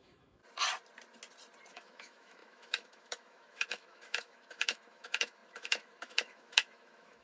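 Kitchen knife slicing an aubergine into rounds, the blade clicking down onto a plastic cutting board about twice a second.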